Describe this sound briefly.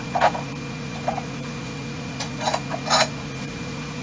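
Scattered metallic clanks and rattles of steel parts being handled, over a steady hum.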